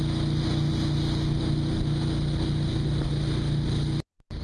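Motorboat engine running steadily under way while towing a wakeboarder, a constant low drone over the rush of wind and water. The sound drops out briefly near the end.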